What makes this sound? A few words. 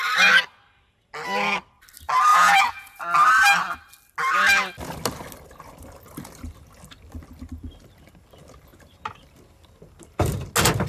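bird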